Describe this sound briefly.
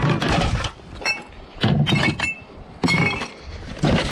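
Empty glass wine and beer bottles clinking and knocking against each other as they are lifted out of a bin and sorted by hand, with many sharp clinks and stretches of rustling between them.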